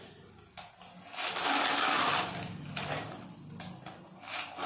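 Battery-operated toy doll's small motor and gears whirring as it moves about on the table. The whirring comes in spells, loudest about one and a half seconds in and again near the end.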